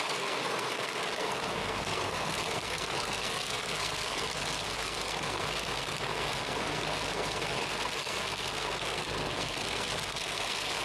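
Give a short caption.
Heavy rain and hail drumming steadily on a car's roof and windscreen, heard from inside the cabin.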